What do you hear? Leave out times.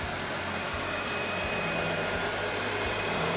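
Hoover CH50102 Insight commercial upright vacuum cleaner (1200 W) running steadily on carpet as it picks up scattered crumbs, a constant roar with a thin whine.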